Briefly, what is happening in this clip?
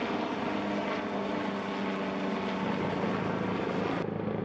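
AgustaWestland AW139 twin-engine turbine helicopter flying past and overhead: steady rotor and engine noise.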